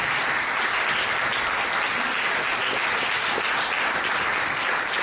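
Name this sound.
audience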